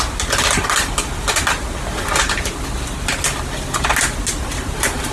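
A sealed applicator packet crinkling and tearing as gloved hands work it open: a string of short, irregular crackles.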